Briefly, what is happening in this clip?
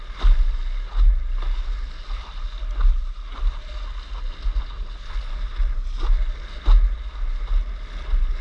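Wind buffeting the microphone in gusts with a low rumble, over the continuous hiss and slap of water spraying off a windsurf board's nose as it sails through choppy sea.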